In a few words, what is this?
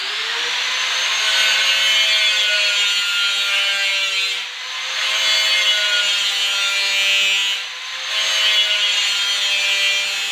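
power tool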